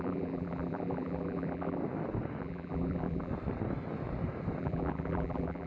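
Sonalika 750 diesel tractor engine running hard under heavy load while hauling a heavily loaded trailer, mixed with steady wind buffeting on the microphone.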